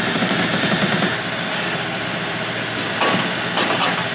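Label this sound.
vehicle engine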